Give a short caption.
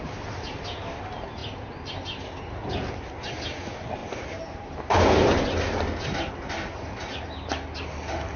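A young Doberman crunching dry kibble from a stainless steel bowl: a steady run of small crisp crunches and clicks.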